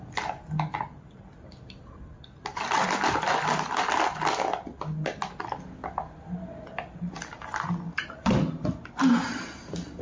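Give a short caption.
Drink being sucked through a plastic straw from a plastic cup: three long slurping, gurgling draws.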